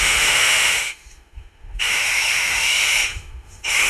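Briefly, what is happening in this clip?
RC 6x6 rock crawler's motor and drivetrain whining as it climbs.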